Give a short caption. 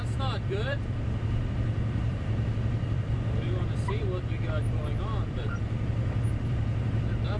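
Semi-truck's diesel engine droning steadily in the cab while cruising on the highway.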